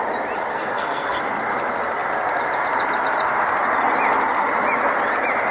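Steady rushing noise of distant jet aircraft engines, slowly growing louder, with small birds chirping over it.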